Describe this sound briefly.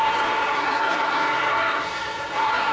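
Diesel locomotive air horn sounding the grade-crossing signal as the train approaches: two long blasts, a short one and a long one.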